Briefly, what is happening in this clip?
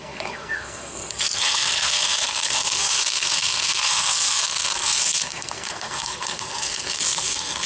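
Camp cooking with an aluminium mess tin and metal utensils.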